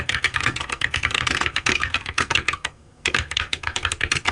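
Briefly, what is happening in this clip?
Continuous typing on an SK61 60% keyboard with Gateron optical red linear switches, set directly on a bare desk without a mat: a dense run of key clacks with a few brief pauses.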